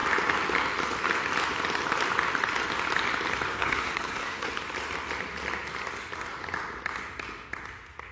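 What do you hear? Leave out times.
The last piano note fades.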